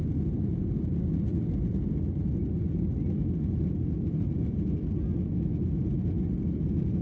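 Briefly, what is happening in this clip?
Boeing 757-300's jet engines at takeoff thrust heard from inside the aft cabin: a loud, steady, deep noise as the jet finishes its takeoff roll, lifts off and climbs out.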